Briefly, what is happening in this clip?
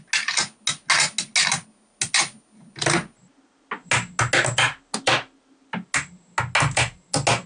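Small steel magnetic balls clicking and clattering as they snap onto each other.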